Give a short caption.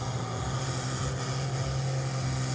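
International 1246 pulling tractor's diesel engine running hard under full load as it drags the weight-transfer sled, its note holding steady.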